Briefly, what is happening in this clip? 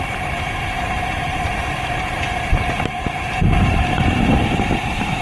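Steady hum of a microbubble bath generator's pump running in the bathwater.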